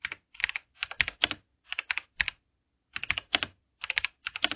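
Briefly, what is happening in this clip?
Typing on a Razer BlackWidow mechanical gaming keyboard.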